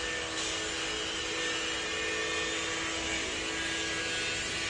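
A machine running steadily: a constant hum with an even hiss over it.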